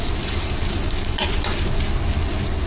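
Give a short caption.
A metal spoon stirring sliced onions with spices and hot mustard-oil tempering in a steel bowl, a steady wet hiss.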